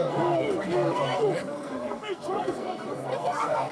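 Several people talking at once close to the microphone: overlapping spectator chatter, with no single voice standing out.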